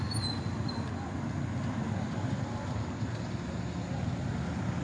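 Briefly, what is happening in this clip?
Steady street traffic noise heard from a moving bicycle.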